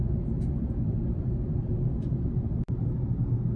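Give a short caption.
Airbus A380 cabin noise in cruise: a steady low drone of airflow and engines, with a faint hum and an occasional light tick.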